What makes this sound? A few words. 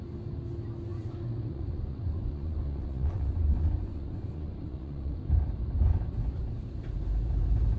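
tram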